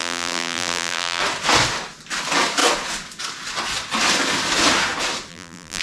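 Plastic packaging rustling and crinkling in uneven bursts as it is pulled off a new motorcycle windshield, with the loudest rustle near the end.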